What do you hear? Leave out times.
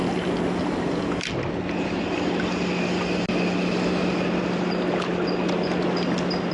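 Steady wash of river water along a rocky bank under a constant low hum.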